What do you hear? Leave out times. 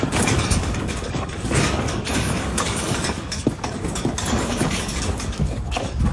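A pack of excited pit bulls jumping and scrambling on concrete: a busy, irregular clatter of claws clicking and scraping, mixed with knocks and rattles as the dogs jump against a wire kennel panel.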